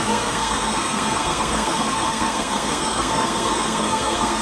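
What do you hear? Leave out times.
A few knocks.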